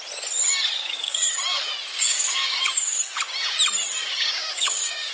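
A group of Asian small-clawed otters calling together: a dense chorus of high-pitched chirps and squeaks, many short rising and falling calls overlapping.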